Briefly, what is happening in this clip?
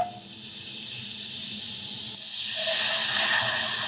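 Butter sizzling in a hot enamel pot on a gas burner. It starts suddenly with a brief ringing knock.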